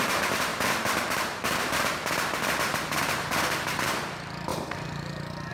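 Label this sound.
firecrackers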